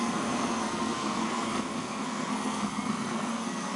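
Loud, steady machine drone with a low hum and a higher whine, the kind made by a large fan or blower.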